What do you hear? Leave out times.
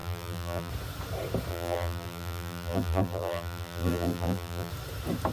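Diced raw chicken being scraped off a wooden cutting board into a stainless-steel pot.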